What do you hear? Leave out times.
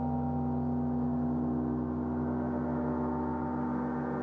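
A gong sustaining a continuous, dense wash of many overlapping tones.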